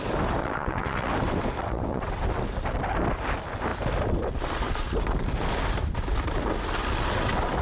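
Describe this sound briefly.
Wind rushing over the camera's microphone at skiing speed, mixed with the hiss and scrape of skis running over groomed snow; the noise swells and eases from moment to moment as the skier turns.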